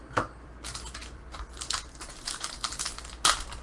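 Hockey trading cards and a foil card-pack wrapper being handled: papery crinkling and rustling with a click about half a second in, and two sharper, louder rustles near the end.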